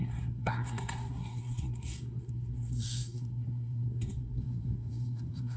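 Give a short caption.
Crushed walnut shells rattling as they are scooped from a ceramic bowl and trickled through a plastic funnel into a small fabric pincushion, in a few short bursts over a steady low hum.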